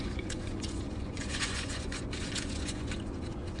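Paper and foil burrito wrapper crinkling in short, scattered rustles as fingers pick at the burrito, over a steady low rumble inside a car.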